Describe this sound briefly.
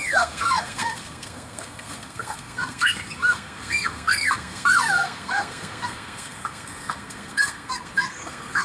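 Siberian husky puppies, about three and a half weeks old, whimpering and squeaking in many short, high cries.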